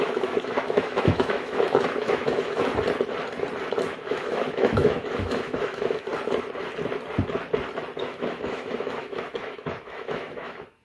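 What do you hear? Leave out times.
Small washing machine running its wash cycle, a steady motor hum with water and clothes churning.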